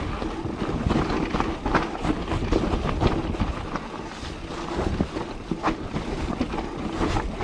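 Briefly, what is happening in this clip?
Electric mountain bike riding fast over a rough forest trail: tyres rolling on dirt and roots, with frequent knocks and rattles from the bike over the bumps.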